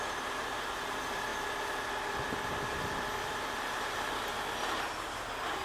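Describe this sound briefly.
A 50-ton rotator tow truck's diesel engine running steadily as it powers the boom lifting a suspended forklift, with a faint steady whine over it.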